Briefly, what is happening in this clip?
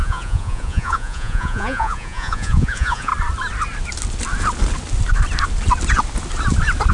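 A flock of domestic chickens clucking and calling continuously while feeding on corn, many short overlapping calls at once.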